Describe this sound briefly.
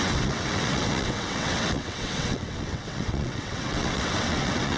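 Large storm waves breaking and crashing against a concrete breakwater at high tide: a continuous roar of surf that swells and falls in repeated surges, with wind buffeting the microphone.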